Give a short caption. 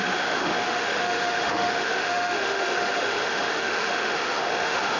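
Strip measuring and rewinding machine running, its motor-driven reel winding black strip onto the spool with a steady whine.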